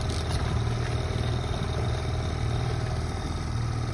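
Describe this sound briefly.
Mercury outboard motor running steadily at trolling speed, a constant low drone that pulses slightly.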